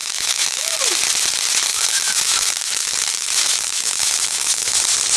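Ground firework spraying sparks with a dense, rapid crackle of many small pops, going on without a break.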